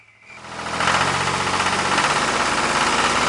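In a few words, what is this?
motor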